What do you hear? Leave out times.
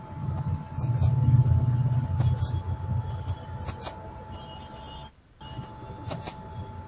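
Computer mouse clicking, about a dozen sharp clicks mostly in quick pairs at irregular intervals, as waiting participants are admitted to an online meeting. A faint steady electrical whine runs underneath.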